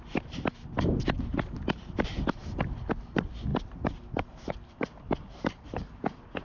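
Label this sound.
footsteps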